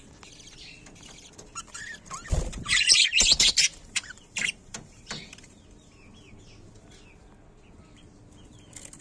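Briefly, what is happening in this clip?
A flock of budgerigars chirping and warbling.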